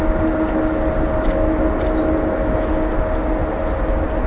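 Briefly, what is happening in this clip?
Distant jet airliner engines running with a steady drone, carrying two steady whining tones over a low rumble.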